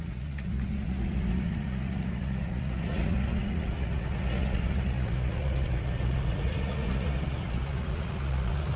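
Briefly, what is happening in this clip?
Heavy diesel engine of construction machinery running steadily.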